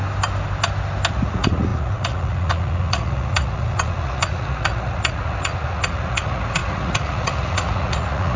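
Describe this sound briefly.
Komatsu crawler bulldozer's diesel engine running with a steady low drone.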